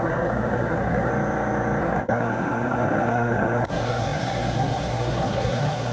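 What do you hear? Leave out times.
Honda Odyssey's 3.5-litre V6 engine running steadily.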